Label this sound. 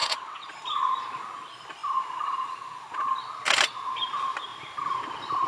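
bird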